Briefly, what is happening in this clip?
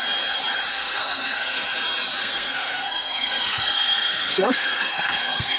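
Milwaukee M18 cordless heat gun running steadily, a fan whir with a thin high whine, heating vinyl stickers on plastic panels to soften the adhesive for peeling.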